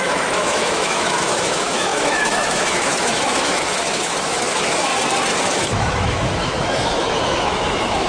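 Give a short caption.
Background ambience of a crowd of visitors, many voices talking indistinctly with no words made out.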